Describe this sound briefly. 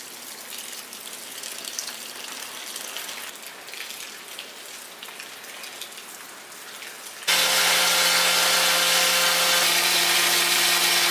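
Tap water running and splashing onto soybean pulp in a stainless steel sieve bucket.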